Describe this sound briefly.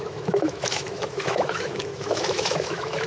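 Small waves slapping and lapping irregularly against a boat hull, over a steady low engine hum.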